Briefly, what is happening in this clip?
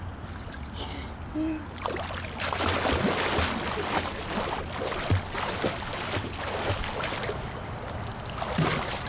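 A person swimming front crawl in a pool.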